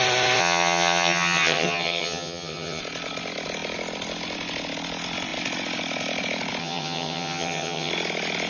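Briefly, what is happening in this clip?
Two-stroke chainsaw running at high revs and cutting wood, its pitch sagging briefly again and again as the chain bites.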